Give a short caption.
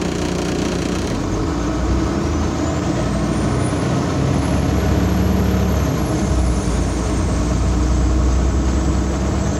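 MAZ-203 city bus pulling away and driving, heard from inside: the engine runs steadily and changes pitch several times as it gets under way.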